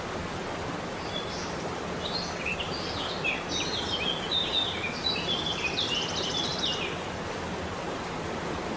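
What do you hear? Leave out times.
Steady rush of falling water, with a songbird chirping in three spells of quick high notes.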